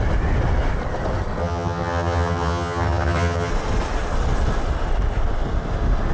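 Riding noise on a motorcycle under way: wind rushing over the microphone with steady road and engine rumble beneath it.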